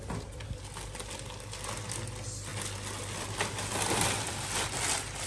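Plastic bag crinkling and rustling as it is pulled off a loudspeaker in its cardboard box. It cuts off abruptly near the end.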